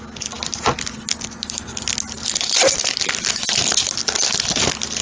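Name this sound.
foil wrapper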